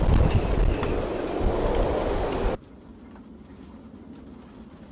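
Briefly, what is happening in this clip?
Storm-force wind blowing hard and buffeting the microphone, with a steady high whistle over the rumble.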